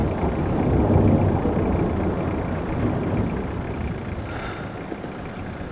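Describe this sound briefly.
Fireworks going off.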